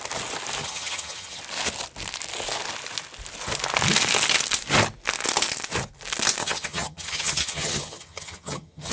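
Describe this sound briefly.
Bingsu bead slime being squeezed and worked by hand: the plastic beads crunch and crackle in irregular spells broken by brief pauses.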